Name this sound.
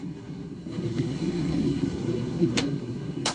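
hammer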